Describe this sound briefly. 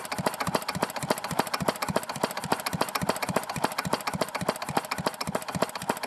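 Old single-cylinder Yanmar stationary diesel engine running steadily and unloaded, a regular knocking beat from its firing strokes that holds an even pace throughout.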